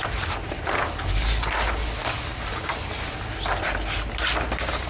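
Sheets of drawing paper being handled: irregular short rustles and soft taps, about a dozen, over a faint low room hum.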